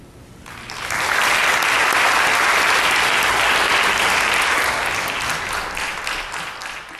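Audience applauding, starting about half a second in, building quickly, then tapering off before it cuts off abruptly near the end, with one sharp clap standing out early on.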